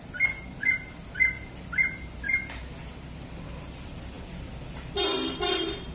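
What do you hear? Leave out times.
Greater green leafbird (cucak ijo) calling.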